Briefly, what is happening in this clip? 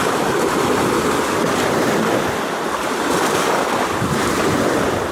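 Small sea waves breaking and washing up a sandy beach.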